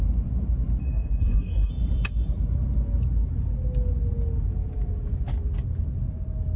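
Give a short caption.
Steady low rumble of a car's engine and road noise heard from inside the cabin while riding, with a few sharp clicks along the way.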